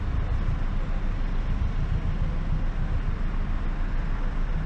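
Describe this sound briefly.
Road and traffic noise heard from aboard a moving sightseeing bus, with a steady low rumble and wind on the microphone.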